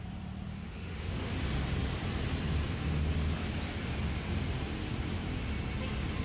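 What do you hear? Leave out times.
City avenue traffic.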